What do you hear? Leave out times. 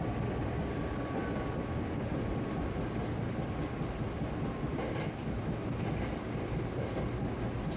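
Hankyu Kobe Line electric train running, heard from inside the front car: a steady running rumble with wheels clicking over rail joints.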